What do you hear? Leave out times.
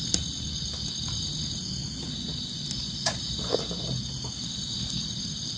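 Steady, high-pitched chorus of night insects such as crickets, with a few sharp snaps from the small twig fire being lit and tended.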